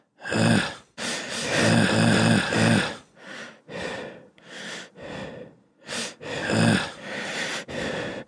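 A person making loud, breathy vocal noises in about a dozen short bursts, a few with a low voiced grunt in them, one run pulsing four times in quick succession.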